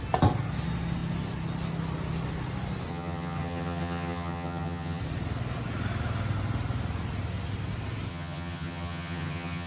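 A single sharp metallic clank about half a second in, with a short ring, as the lid of a rice-roll steamer pot is set down, over a steady low rumble.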